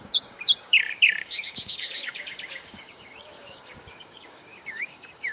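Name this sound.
warbler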